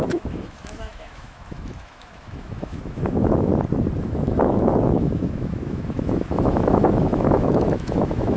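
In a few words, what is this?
wind noise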